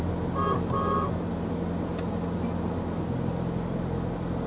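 Steady engine and road hum heard inside a car, with two short horn beeps about half a second to a second in.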